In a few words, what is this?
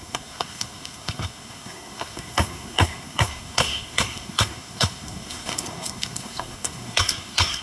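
knife chopping wood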